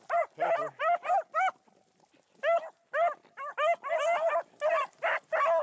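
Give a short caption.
A pack of beagles baying in rapid, repeated barks as they trail a rabbit's scent.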